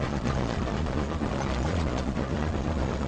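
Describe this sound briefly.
Isle of Man Railway narrow-gauge steam train running, a dense rapid clatter with steam noise.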